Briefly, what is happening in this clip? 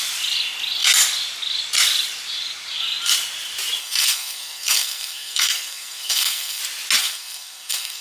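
A blade chopping.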